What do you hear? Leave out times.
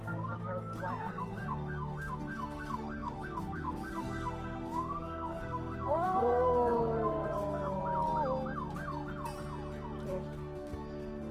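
Police car siren in a fast yelp.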